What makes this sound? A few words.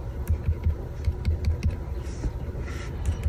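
stamp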